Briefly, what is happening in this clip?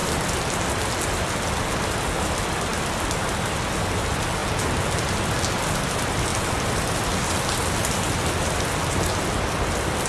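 Steady rain falling as an even, dense hiss and patter.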